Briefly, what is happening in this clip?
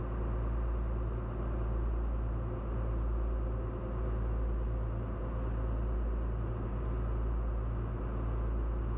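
Engine drone heard on board a moving craft: steady and low.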